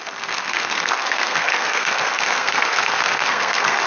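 Church congregation applauding, the clapping building up over the first second and then holding steady.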